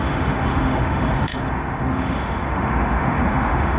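Small wood fire burning in a tin-can stove, a steady low rumble with one sharp crack about one and a half seconds in.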